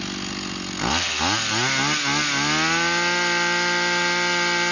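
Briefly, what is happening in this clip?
Maruyama KC26M 26cc two-stroke brush cutter engine idling smoothly.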